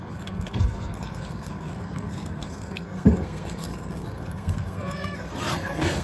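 A cat meows near the end, one clear cry followed at once by a rougher, breathier one, over a low steady background. There is a single short knock about three seconds in.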